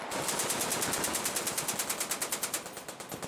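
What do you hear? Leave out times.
Fully automatic machine-gun fire in long bursts, the shots running together almost without a break.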